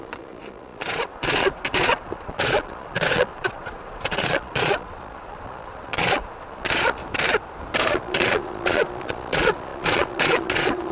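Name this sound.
impact wrench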